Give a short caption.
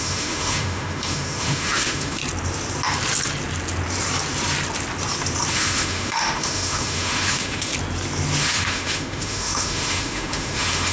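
A hand squeezing and mixing a moist mixture of grated bottle gourd, soaked soya chunks and gram flour in a stainless steel bowl: irregular wet squelching and rustling, with a few sharp clicks against the bowl.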